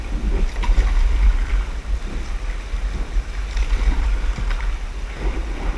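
Water rushing and splashing around a kayak and its paddle as it moves through a shallow riffle, over a steady low rumble.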